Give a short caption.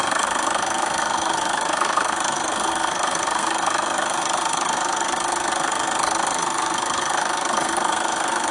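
Super 8 film projector running with a steady mechanical whir made up of several even tones, showing the film silent with no soundtrack heard.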